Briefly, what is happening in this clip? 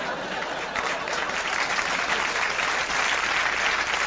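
Studio audience laughing and applauding after a punchline.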